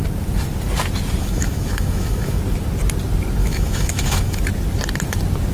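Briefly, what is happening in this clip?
Calico cat crunching dry kibble, with irregular crisp crunches as it chews, over a steady low rumble.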